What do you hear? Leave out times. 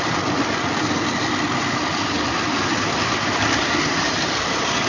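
G-scale model train rolling along garden track, heard from on board the caboose: a steady rattle of wheels on rail with frequent small clicks and a faint steady whine.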